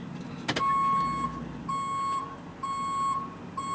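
2010 Ford F450's dashboard warning chime beeping steadily, about one half-second beep a second, starting just after a sharp click. It is the warning that sounds when the driver's door is opened with the key still in the ignition.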